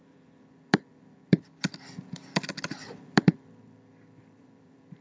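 Computer keyboard keystrokes and clicks: a scattered run of about a dozen sharp taps between about a half and three and a half seconds in, then two faint ticks near the end.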